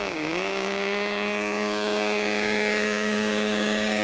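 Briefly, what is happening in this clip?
Nitro RC truck's small two-stroke glow engine running at a steady high pitch.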